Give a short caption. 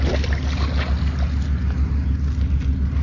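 A motor running steadily with a low drone, with intermittent rustling and scraping noises over it.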